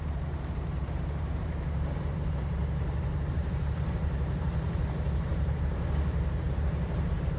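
Steady, loud, low rumble of engine and road noise inside a semi-truck cab at highway speed.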